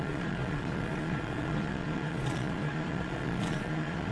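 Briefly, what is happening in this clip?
Batch ice-cream freezer running steadily, its dasher pushing freshly churned banana ice cream out through the extraction door into a tub.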